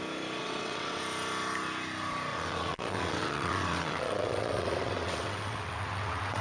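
Pressure washer running steadily in the background, its note sliding lower about two seconds in. A louder, wavering sound swells about three and a half seconds in and fades after a second or so, with a short click about two and a half seconds in.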